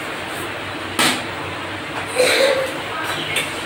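A single sharp knock about a second in, then a brief clatter with a short ringing tone, like things being handled and set down in a kitchen.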